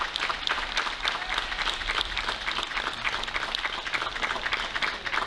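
Audience applauding: many people clapping steadily and densely.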